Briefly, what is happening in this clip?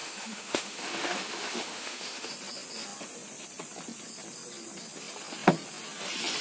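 Thin plastic bag crinkling and rustling in irregular bursts as cats paw, nose and bite at it to get at the snack inside.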